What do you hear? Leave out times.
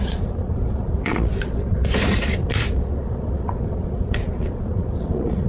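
A small plastic bottle of bright green craft paint shaken hard.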